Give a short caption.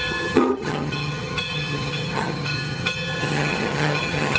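Baldwin-built S160 2-8-0 steam locomotive moving slowly, its steam hissing over a low rumble.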